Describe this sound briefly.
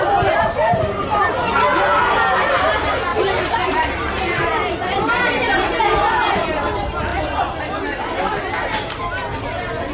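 Several people talking and calling out at once, a steady overlapping chatter of voices.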